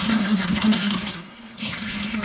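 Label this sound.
running water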